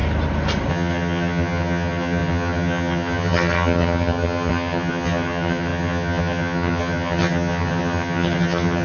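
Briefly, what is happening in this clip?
Steady drone of diesel machinery, a mini excavator and a wheeled machine, working at an old willow stump, with a few scattered sharp knocks.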